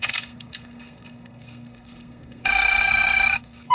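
A telephone ringing once: a single steady ring just under a second long, about two-thirds of the way in, with a short click near the start.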